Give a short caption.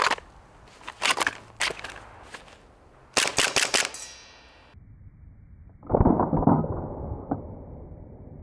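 Carbon8 M45CQP CO2 blowback airsoft pistol firing a series of sharp shots, ending in a quick string of several.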